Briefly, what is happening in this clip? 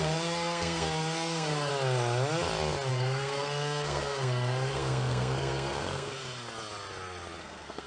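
Husqvarna quad's engine running under way, its buzzing pitch rising and falling as the rider accelerates and eases off.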